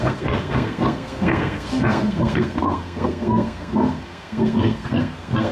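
Black pig grunting in short, irregular grunts, with a few sharp clicks among them, the loudest right at the start.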